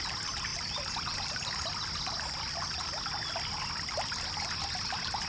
Indian Camp Creek, Foristell, Missouri, USA - Indian Camp Creek
Recording from the bank of Indian Camp Creek.